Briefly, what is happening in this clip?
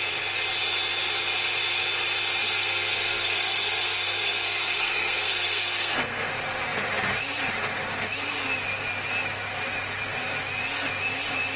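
Morphy Richards Easy Blend Deluxe blender motor running continuously as pineapple is pushed down onto its four-prong blade.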